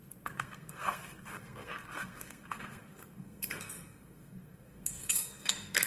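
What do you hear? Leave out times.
Hands loading a waxed-canvas tool roll: scattered light clicks, short rustles and scrapes as the zipper pouch is worked, small clips are slid onto the canvas slots and a hera marker is pushed into a pocket.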